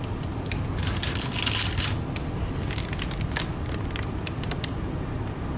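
Baking parchment crinkling and rustling under a hand lifting macaron shells off the tray, for about a second starting half a second in, then scattered light clicks, over a steady low hum.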